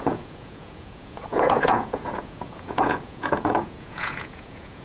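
Jars and small parts being handled on a wooden workbench: several short clusters of knocks and clinks, the sharpest about two seconds in.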